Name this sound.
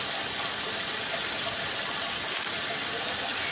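background noise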